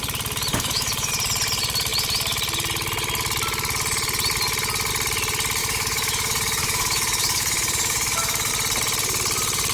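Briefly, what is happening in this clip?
A small motor running steadily with a constant hum, with sharp clicks scattered through the first two-thirds.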